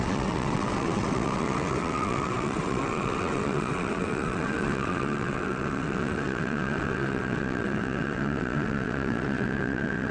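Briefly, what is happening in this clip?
R32 New York City subway train pulling out of the station: a loud, steady rumble of steel wheels on rail with a low hum.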